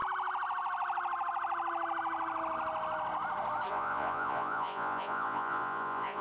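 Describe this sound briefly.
Several fire-truck and emergency-vehicle sirens sounding over one another as the apparatus pass.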